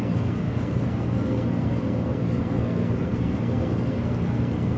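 Steady low electrical hum of room tone, with faint pencil scratching on paper as small loops are drawn.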